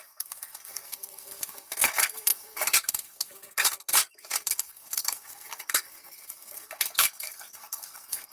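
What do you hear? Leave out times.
Dishes being washed at a kitchen sink: metal pots, plates and cutlery clattering and knocking against each other again and again, with tap water running.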